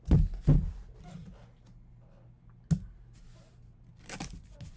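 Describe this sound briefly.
A cardboard shipping case being handled and opened on a desk.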